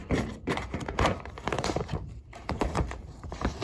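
Self-adhesive vinyl contact paper crinkling and rustling as it is handled, lifted and pressed onto a tree collar, with a few sharp crackles.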